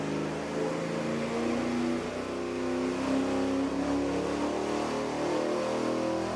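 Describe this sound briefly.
Carbureted V8 on an engine dyno making a wide-open-throttle pull through a four-barrel street double-pumper carburetor with no air filter, revving up from about 3,000 to 6,500 rpm.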